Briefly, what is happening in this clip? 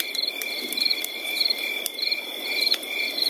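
A night chorus of chirping insects.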